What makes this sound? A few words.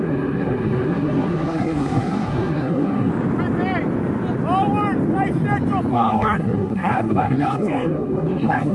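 wind noise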